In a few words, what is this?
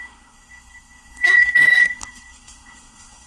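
beeper collar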